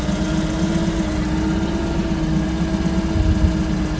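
1984 Pontiac Fiero's Iron Duke four-cylinder engine idling steadily, heard from inside the cabin.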